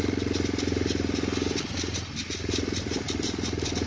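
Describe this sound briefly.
Motorcycle engine running steadily under way.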